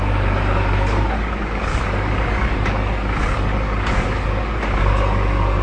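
JCB backhoe loader's diesel engine running steadily under load as the backhoe arm digs, with several short knocks and clatters from the arm and bucket working the soil.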